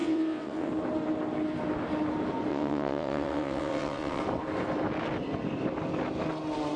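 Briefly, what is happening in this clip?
Heavy wind noise on the microphone.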